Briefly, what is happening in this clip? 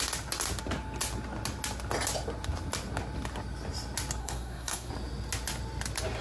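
Poblano chiles charring directly over gas burner flames, their skins crackling and popping as they blister: a run of sharp, irregular pops and clicks.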